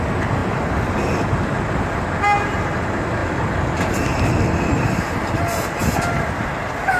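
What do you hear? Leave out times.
Semi-truck running as the tractor-trailer manoeuvres slowly across the yard, a steady engine-and-road noise.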